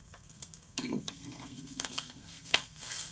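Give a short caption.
Paper planner stickers and a sticker sheet being handled.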